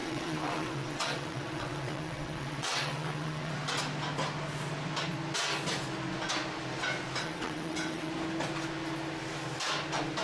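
Glass wine bottles knocking and clinking as they are handled in cellar racks, a series of sharp, irregularly spaced clunks about a second apart. They sound over a steady hum.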